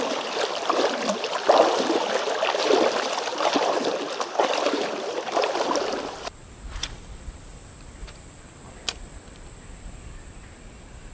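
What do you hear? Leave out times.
Legs wading through a river.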